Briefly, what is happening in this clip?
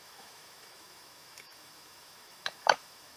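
Light clicks and taps of hand tools and small metal parts being handled at a chainsaw's exposed crankshaft and ignition plate, in small scattered clusters.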